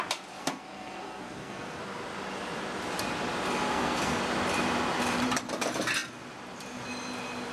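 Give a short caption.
Roofing-panel roll forming machine running, with steel sheet feeding through its rows of forming rollers: a continuous mechanical clatter and rattle with a few sharp knocks.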